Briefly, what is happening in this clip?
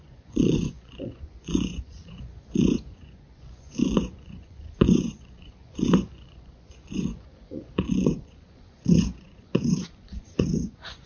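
Russian Blue cat purring close to the microphone.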